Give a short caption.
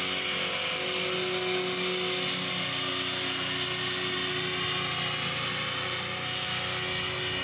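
Align T-Rex 500 electric RC helicopter hovering and manoeuvring: the steady whine of its motor and gears over the whirr of the rotor blades, shifting a little in pitch as the head speed and load change.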